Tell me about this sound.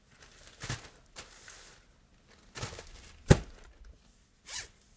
Tent packing
The sound of packing up bags and stuff into a tent, then closing it.
Zip, Tent, Camping